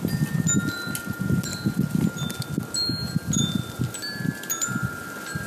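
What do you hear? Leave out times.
Wind chimes ringing, several metal tones struck one after another and left to sound together. Under them come irregular low scuffs and thumps.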